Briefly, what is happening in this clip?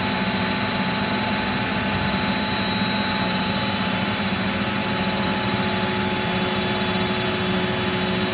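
Miele Novo Duo washing machine in its final spin: the drum spins at a steady speed, with a constant hum and a steady high motor whine that do not change.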